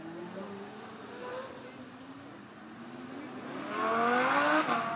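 Lamborghini supercar engines revving hard as the cars accelerate away, the pitch climbing. Near the end comes the loudest rev: it rises steeply for about a second, then drops abruptly.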